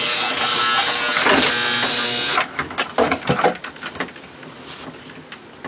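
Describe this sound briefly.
Small metallic clicks as a bit is fitted into a flexible-shaft rotary tool.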